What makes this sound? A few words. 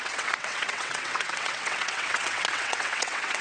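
applause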